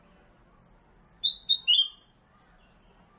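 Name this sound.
bulbul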